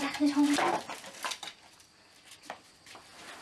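A rooster squawks in short pitched calls through about the first second, then a few scattered knocks and clatters follow.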